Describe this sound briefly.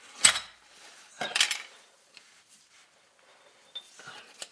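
Scattered metallic clinks, taps and scrapes of hand tools (a wrench and a putty knife) working at the lower edge of a differential cover.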